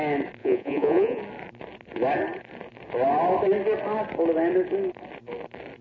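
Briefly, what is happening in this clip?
Only speech: a man preaching, on an old recording that sounds thin and radio-like.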